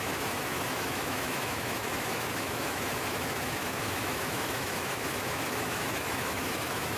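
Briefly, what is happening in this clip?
Rain falling steadily on a tin roof: an even, unbroken hiss with no single drops standing out.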